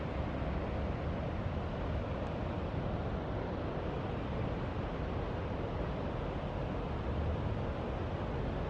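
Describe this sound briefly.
Steady roar of water pouring through a dam's spillway.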